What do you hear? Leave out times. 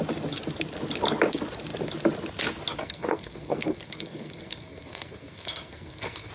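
Wood fire of scrap lumber burning in a grill tray, crackling with irregular sharp pops and snaps.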